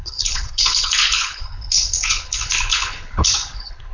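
Typing on a computer keyboard: an irregular run of keystroke clicks, a few per second, with short gaps between groups.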